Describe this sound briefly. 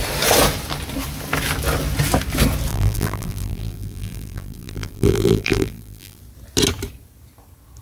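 Handling noise of a phone camera being pushed through a small hole in concrete.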